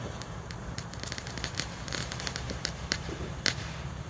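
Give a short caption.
Hand-held yellow smoke flare burning, giving off scattered sharp crackles over a low steady rumble.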